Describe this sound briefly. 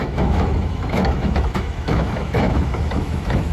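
Front-load garbage trucks with Curotto-Can automated arms dumping wheeled carts: the diesel engine revs up with a rising pitch to drive the arm's hydraulics.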